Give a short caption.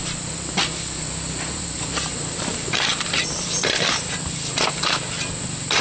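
Steady high-pitched drone of insects, with irregular sharp knocks and taps through it, some in quick clusters; the knocks are the loudest sounds.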